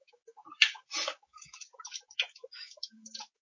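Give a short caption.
Cod frying in hot oil just after being dropped in: faint, scattered crackles and pops.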